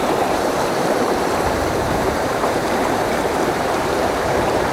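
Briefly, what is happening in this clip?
Steady rush of a fast, rocky river, water running over riffles and around boulders, unbroken and even in level.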